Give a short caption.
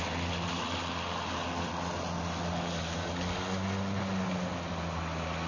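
Hart 40-volt brushless 20-inch cordless push mower running and cutting thick grass.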